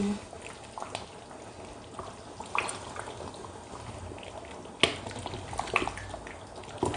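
Pot of Nigerian tomato stew simmering: a low, even bubbling with a few scattered sharp pops.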